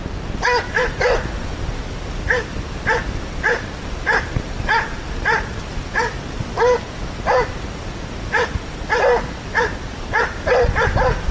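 Hunting dog barking over and over at a steady pace, about one bark every half second, the barks coming a little quicker near the end.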